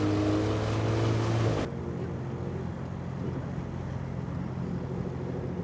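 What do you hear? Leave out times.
Car engines at a drag race, revving and accelerating with their pitch rising and falling.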